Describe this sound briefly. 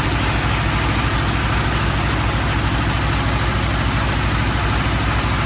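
The 18.37 kW engine of an HF120W water well drilling rig running steadily at a constant speed, with a deep, even hum and a broad mechanical noise above it.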